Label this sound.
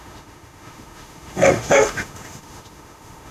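dog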